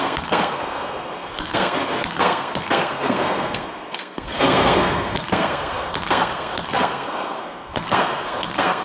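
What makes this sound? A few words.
pistol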